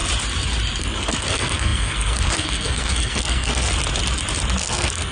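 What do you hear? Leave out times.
Thin plastic bag crinkling faintly as hands turn and squeeze it: a steady run of small crackles.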